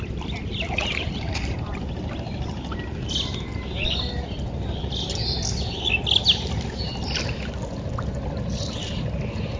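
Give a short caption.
Small splashes and trickles of shallow river water as a wading fisherman handles a wet cast net, with scattered brief splashes over a steady low background rumble.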